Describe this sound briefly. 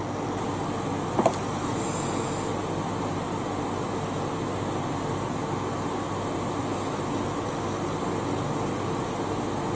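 Electric fan running with a steady whirr and a faint constant hum.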